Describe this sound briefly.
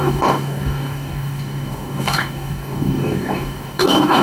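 Jar of tikka sauce being handled and poured over meat in a dish: a few light, scattered knocks and clinks of glass and crockery, over a faint steady low hum.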